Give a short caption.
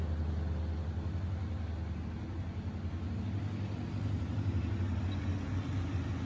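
A State Railway of Thailand Hitachi diesel-electric locomotive pulling a passenger train away from a station, its engine giving a loud, steady low drone as it passes.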